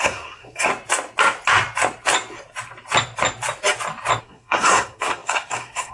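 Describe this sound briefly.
Kitchen knife chopping garlic on a plastic cutting board.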